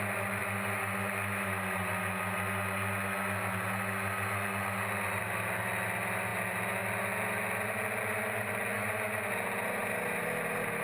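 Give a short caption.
GAUI quadcopter's electric motors and propellers, heard from the camera mounted on the craft: a loud, steady drone whose pitch drifts slightly as it flies.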